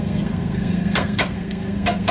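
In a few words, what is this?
radiator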